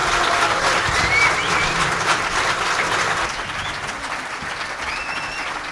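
Concert audience applauding at the end of a jazz piece, fairly light, thinning out over the last couple of seconds.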